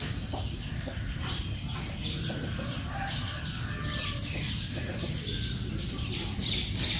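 Birds chirping in outdoor ambience: a run of short high chirps, about two a second, in the middle, and a louder call that sweeps down in pitch near the end.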